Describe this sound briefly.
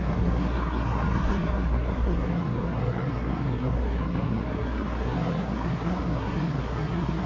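Steady low hum and rumble of machinery on a commuter train platform, unbroken and without distinct events.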